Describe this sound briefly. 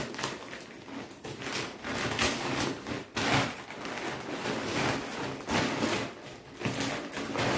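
Courier parcel packaging rustling and crinkling as it is handled and turned over, with many irregular crackles and taps.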